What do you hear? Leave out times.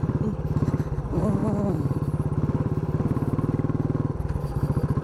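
Motorcycle engine running steadily under way, its firing pulses heard close up from the bike.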